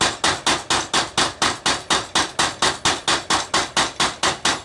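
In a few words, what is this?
power hammer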